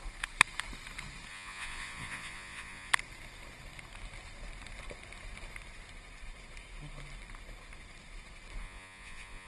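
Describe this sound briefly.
Golf cart driving along a wet dirt road: steady running noise of the cart and its tyres on the wet ground.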